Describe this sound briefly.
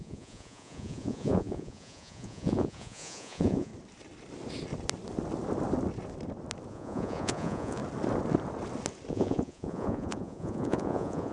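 Skis sliding and scraping over snow on a downhill run, a continuous rough hiss mixed with wind on the microphone and scattered sharp clicks.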